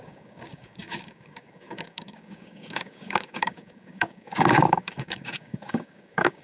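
Clicks and rattles of camera-mount parts being handled and fitted onto an Opteka X-Grip handle, with a louder clatter about four and a half seconds in and a sharp click near the end.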